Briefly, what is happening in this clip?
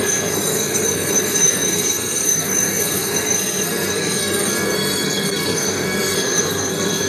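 Military light helicopter's turbine engine running on the ground: a steady high-pitched whine of several tones over a loud, even rushing roar.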